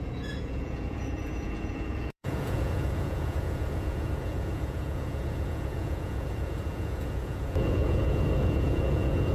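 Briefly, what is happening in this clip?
Heritage diesel locomotive's engine running close by, a steady low rumble and hum.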